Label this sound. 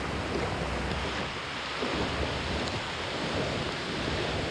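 rain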